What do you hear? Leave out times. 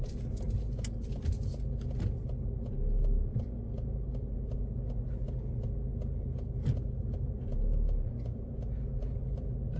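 Car engine and road noise heard from inside the cabin as the car pulls away slowly and turns.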